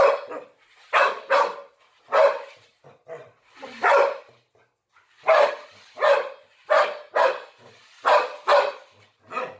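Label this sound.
dog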